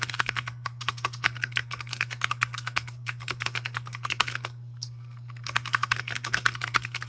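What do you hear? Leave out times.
Typing on a computer keyboard.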